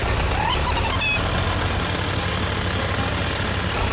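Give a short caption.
A steady, low engine-like rumble of a small tractor, with short chirping tones that rise and fall.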